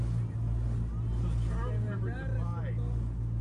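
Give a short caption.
Amphibious duck tour boat's engine running steadily under way on the water, a constant low drone, with passengers' voices faintly in the background.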